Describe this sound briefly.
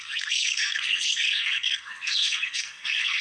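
Budgerigar chattering: a fast stream of high chirps and squawks.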